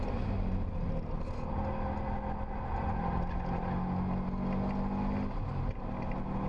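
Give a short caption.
Subaru Impreza WRX STi's built, turbocharged EJ flat-four heard from inside the cabin under hard track driving, its pitch climbing and dropping repeatedly through the gears. Tyres squeal at times as the car slides through corners.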